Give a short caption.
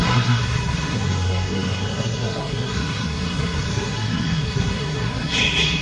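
Street traffic rumbling.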